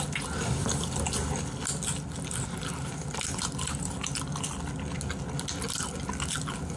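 Close-miked chewing and biting into Kyochon fried chicken: wet mouth sounds with scattered short, crisp crunches, the loudest about one and a half seconds in.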